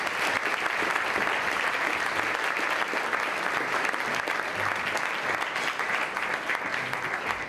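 Audience applauding: dense, steady clapping that begins at once and starts to break up into separate claps near the end.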